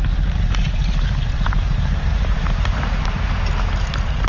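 Wind buffeting the microphone: a steady low rumble, with a few faint clicks.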